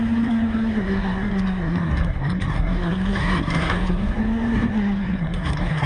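Volvo 240 rally car's engine, heard from inside the cabin, running hard on a gravel stage. Its pitch rises and falls several times, with short clatters of gravel now and then.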